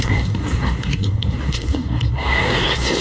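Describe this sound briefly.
A person eating instant cup noodles close to the microphone: wet chewing and mouth clicks throughout.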